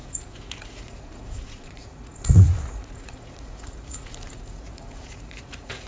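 Hands squeezing and crumbling clumps of pink gym chalk: soft crunching and crackling, with one louder, dull crunch a little under two and a half seconds in.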